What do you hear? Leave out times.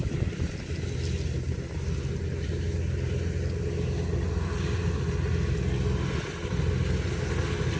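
Kubota DC-105X rice combine harvester running steadily while cutting and threshing rice: a diesel engine and threshing machinery giving a deep, even hum that grows louder as the machine comes closer.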